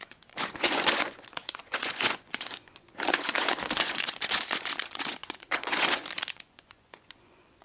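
Clear plastic cookie wrappers and a plastic bag liner crinkling as wrapped cookies are handled and moved in and out of a box. It comes in several bursts and dies down to a few faint rustles near the end.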